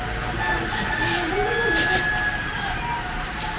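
A rooster crowing, faint, about half a second in: a single rising, wavering call over a low steady hum.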